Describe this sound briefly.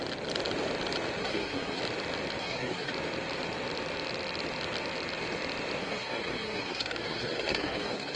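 Onboard sound of a Buell 1125R's V-twin engine running at a steady road speed, mixed with constant wind rush over the bike-mounted camera; the engine note drifts slightly up and down.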